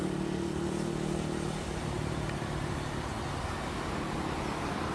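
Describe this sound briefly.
Boeing 767-200 freighter's twin General Electric CF6 turbofans at takeoff power as the jet rolls, lifts off and climbs away.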